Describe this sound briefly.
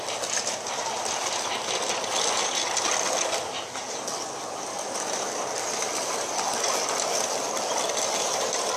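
Bachmann large-scale Thomas the Tank Engine model train, with its Annie and Clarabel coaches, running on its track: a steady mechanical rattle with fine rapid clicking from the wheels on the rails. It grows louder and fainter as the train comes close and moves away round the loop.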